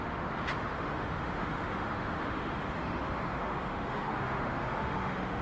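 Steady hum of distant city traffic, with a light click about a second in.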